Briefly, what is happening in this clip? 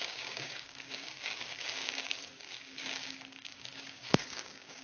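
Clear plastic packaging bags crinkling and rustling continuously as they are handled and pulled out of a cardboard box.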